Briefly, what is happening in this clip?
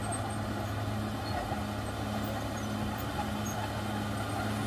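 Caterpillar D6R XL bulldozer's diesel engine running steadily as the machine pushes earth with its blade.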